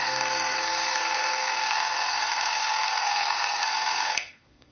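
Beaulieu 4008 ZM4 Super 8 camera's motor running with a steady whir while the remote switch is held, stopping suddenly about four seconds in.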